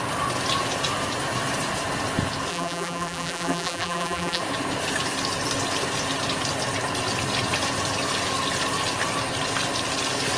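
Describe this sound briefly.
Water poured over a baby monkey lying on a plastic stool, splashing steadily with many small droplet ticks as it runs off the fur and stool.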